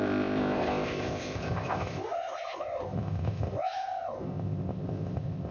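Yamaha Ténéré 700's parallel-twin engine running under way off-road, holding a steady note at first, then revving up and back down twice, about two and three and a half seconds in. Wind noise on the microphone throughout.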